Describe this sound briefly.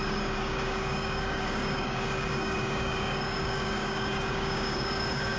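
MD500 helicopter's turbine engine and rotor heard from inside the cockpit during an approach and landing on a boat's deck: a loud, steady running noise with a constant high whine over it.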